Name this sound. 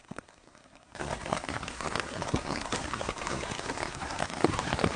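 rain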